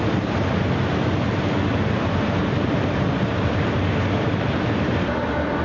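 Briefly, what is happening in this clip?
Harbour tugboat diesel engines running hard under load, with the prop wash churning the water: a steady drone with several steady engine tones.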